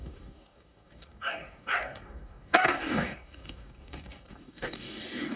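A large round metal lid is handled and fitted onto a wide metal cooking pan: a few short knocks, the loudest a sharp clank with a brief ring just under three seconds in, then a stretch of metal scraping as the lid goes onto the pan.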